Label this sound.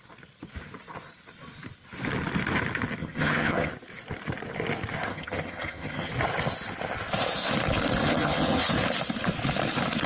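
pouring fertilizer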